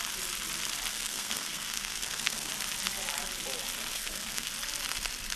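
Soup sizzling and bubbling hard in a hot bowl at the table, a dense crackle of many tiny pops. It cuts off abruptly near the end.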